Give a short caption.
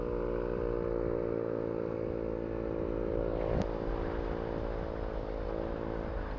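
Yamaha Mio i125 scooter's single-cylinder fuel-injected engine running steadily with a low rumble, its throttle body freshly cleaned.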